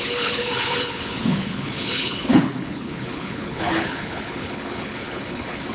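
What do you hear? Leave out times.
CONTOR CTCS165 cold-saw flying cut-off machine running with a steady mechanical noise.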